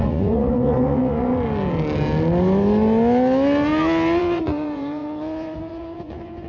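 A drag-racing vehicle's engine revving, dipping, then climbing steadily in pitch as it launches and accelerates down the strip. A sharp click comes about four and a half seconds in, after which the engine note holds steady and fades as the vehicle moves off.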